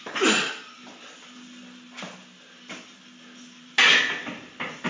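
Barbell loaded with bumper plates dropped onto a rubber gym mat about four seconds in: one heavy bang, then a smaller bounce about a second later. A shorter, softer noise comes about half a second in.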